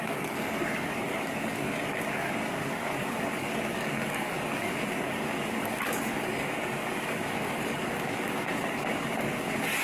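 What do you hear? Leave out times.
Onion-and-egg masala sizzling and bubbling steadily in a non-stick frying pan. A plastic spatula stirs it.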